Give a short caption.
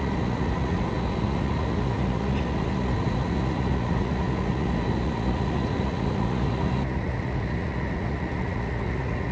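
Fire truck's diesel engine running steadily at high idle, a constant drone with a steady hum and whine.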